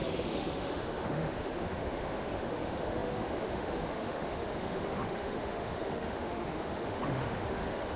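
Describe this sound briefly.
Steady rushing of creek water running over a small weir, an even noise with no change in level.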